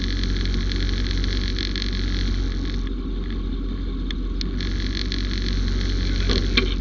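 Utility vehicle running with a steady low engine drone and road noise, and a couple of sharp knocks near the end.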